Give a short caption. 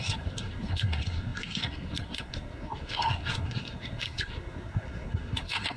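A motorcycle rolling along a rough dirt road, heard from a microphone inside the rider's helmet: scattered irregular clicks and light rattles over a faint low rumble.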